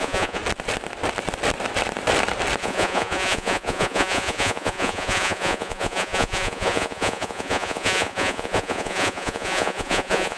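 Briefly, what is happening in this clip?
Aerial fireworks display.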